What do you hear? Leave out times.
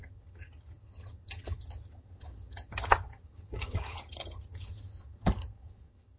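Hand tools working on an old wooden sewing machine cabinet as it is taken apart: irregular sharp clicks and taps of metal on metal and wood.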